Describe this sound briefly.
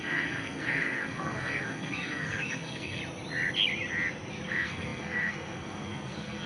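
Birds chirping.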